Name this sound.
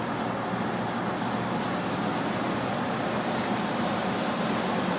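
car road noise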